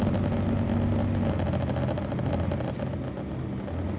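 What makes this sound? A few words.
bus engine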